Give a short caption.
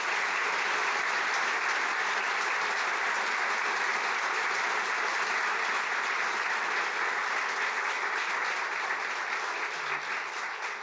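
Audience applauding.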